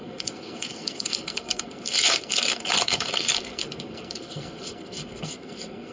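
Foil wrapper of a Magic: The Gathering Core Set 2020 booster pack being torn open: two loud rips, about one and a half and two and a half seconds in, with softer crinkling and small clicks of cards being handled around them.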